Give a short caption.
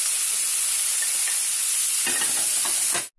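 Pork strips and vegetables frying in a pan with a steady sizzling hiss.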